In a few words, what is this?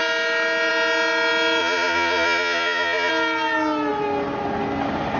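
diesel train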